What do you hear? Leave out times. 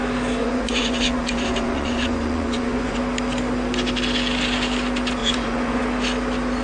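A steady low hum with a fainter overtone, with faint scattered ticks and light scratchy rustles over it.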